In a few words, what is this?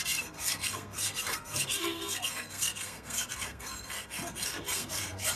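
metal file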